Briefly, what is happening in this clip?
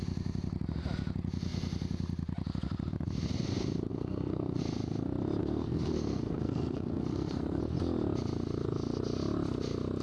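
Honda Grom's 125 cc single-cylinder engine running under way, its note rising and easing as the throttle opens and closes, with wind buffeting and jolts from the rough trail.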